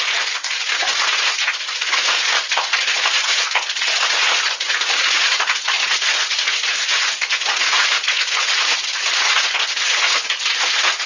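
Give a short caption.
Water from a submersible arching fountain jet splashing steadily into a pool and spattering onto the concrete deck as a stream of droplets, a dense patter of many small splashes.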